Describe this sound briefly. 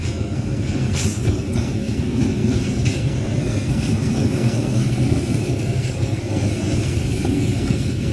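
Diesel-hauled passenger train passing close by.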